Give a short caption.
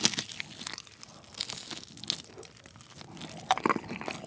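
Close-miked biting and chewing of a sauce-coated Goobne Volcano roast chicken drumstick.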